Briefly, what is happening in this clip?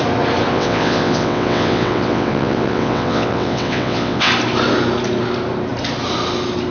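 A steady mechanical hum with an even wash of noise, broken by a couple of sharp knocks.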